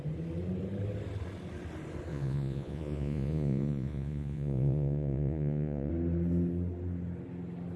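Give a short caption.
A motor vehicle's engine going past in street traffic.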